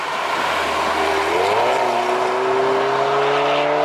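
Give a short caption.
Alfa Romeo Giulietta Veloce S's 1750 TBi turbocharged inline four-cylinder accelerating hard past on the road, growing louder as it nears.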